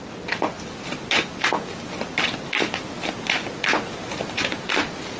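A deck of tarot cards being shuffled by hand: a string of short, sharp card snaps and slaps, a little under two a second.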